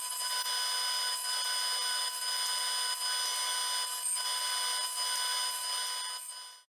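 Table saw running with a steady high whine and hiss, with faint knocks about once a second as wood strips are handled on its crosscut sled. It cuts off abruptly near the end.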